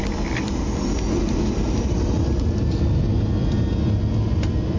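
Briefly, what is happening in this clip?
Cabin noise of a Boeing 737-900ER on the ground: a steady rumble from its CFM56-7B engines and the wheels on the concrete, with a few short clicks and rattles.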